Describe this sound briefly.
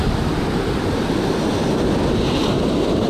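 Surf washing onto a beach with steady wind noise on the microphone.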